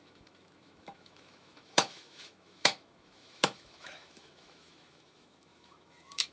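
Hatchet splitting kindling on a wooden chopping block: three sharp chops a little under a second apart, then two more strikes near the end.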